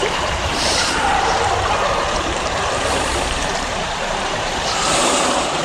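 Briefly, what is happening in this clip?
Shallow creek water running steadily over a rippling riffle, with a few soft swishes.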